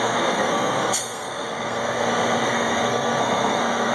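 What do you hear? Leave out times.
A heavy diesel truck's engine runs steadily, powering the hydraulics of a truck-mounted Hiab knuckle-boom crane as it lifts a load.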